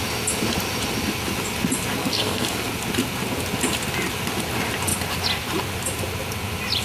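Soft hoofbeats of a half-Arab horse trotting on a sand arena, with short high chirps every second or two.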